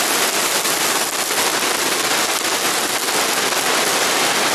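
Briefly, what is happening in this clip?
Hamburger patties sizzling as they cook: a steady crackling hiss with a few small pops.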